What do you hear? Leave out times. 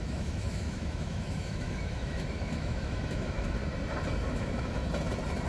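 Freight cars (tank cars, covered hoppers and boxcars) rolling past close by: a steady rumble of steel wheels on the rails, with repeated clicks from the wheels.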